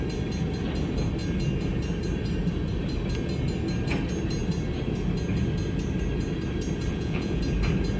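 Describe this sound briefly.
Freight train cars rolling past at a road crossing: a steady low rumble with a few brief clacks, heard from inside a stopped car.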